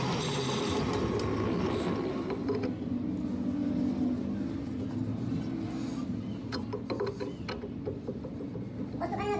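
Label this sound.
lathe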